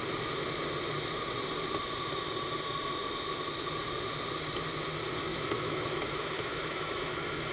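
Vertical wind tunnel running: a steady rush of moving air and fan noise, with a couple of steady whining tones held over it.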